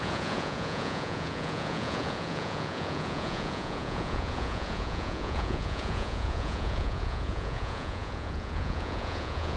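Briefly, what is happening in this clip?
Wind buffeting the microphone over breaking waves and the drone of boat engines running through the inlet.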